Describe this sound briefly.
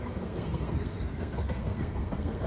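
Freight train of covered hopper cars rolling steadily past: a continuous rumble of steel wheels on rail, with scattered clicks as the wheels cross rail joints.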